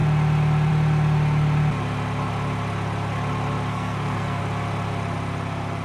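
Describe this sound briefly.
Car engine idling steadily.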